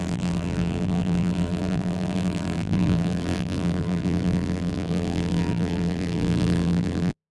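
CFMOTO CFORCE 850 ATV engine revving under heavy load in deep mud, its pitch rising and falling several times; it cuts off suddenly near the end.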